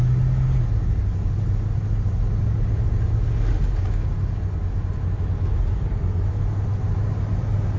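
Ford 302 (5.0-litre) V8 of a 1966 Ford F100 pickup running as the truck drives along, heard from inside the cab together with road noise: a steady low rumble.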